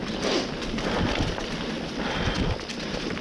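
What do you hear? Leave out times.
Specialized enduro mountain bike ridden fast down a leaf-covered dirt trail: tyres rustling and crackling through dry fallen leaves, with wind on the microphone and frequent irregular knocks and rattles from the bike over bumps.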